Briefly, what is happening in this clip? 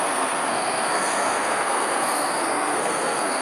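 Evening outdoor ambience: a steady, even rush of noise.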